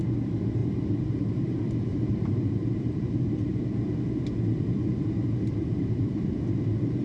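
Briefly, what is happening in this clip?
Steady low cabin noise inside a Boeing 737-800 in flight on descent, from its CFM56 engines and the airflow, with a faint steady high tone above it.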